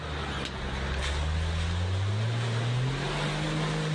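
Engine of a lifted Toyota off-road SUV on giant mud tyres revving up, its pitch rising steadily for about three seconds and then holding, over a steady rush of tyres churning through mud.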